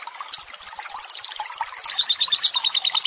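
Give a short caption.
A lovebird giving its long 'ngekek' chatter.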